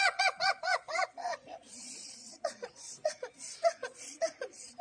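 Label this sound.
boy's voice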